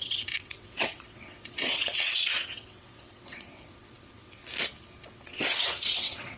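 Mostly near silence, with faint squishing and crackling from a lemon half being squeezed by hand, and a few soft ticks.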